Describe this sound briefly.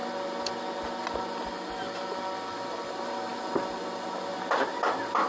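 Eating sounds close to the microphone while eating by hand.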